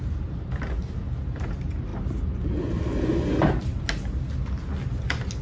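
Soft clicks and small knocks from a child chewing a sour gummy candy and handling the plastic candy bag, with one louder knock about three and a half seconds in, over a steady low rumble.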